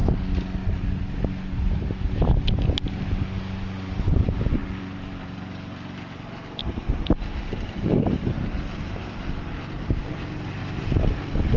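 Push lawn mower running steadily, with gusts of wind buffeting the microphone.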